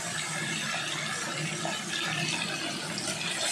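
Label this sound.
frying fish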